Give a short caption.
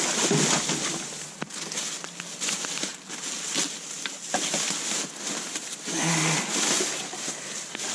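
Rustling, crinkling and knocking of bags and discarded items being rummaged through in a dumpster, an uneven run of small clicks and scrapes.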